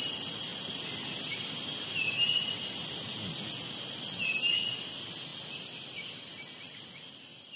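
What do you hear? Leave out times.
Steady high-pitched trilling of insects.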